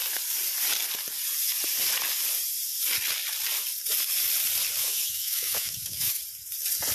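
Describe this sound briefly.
A person wading through shallow water, feet sloshing and splashing irregularly with each step.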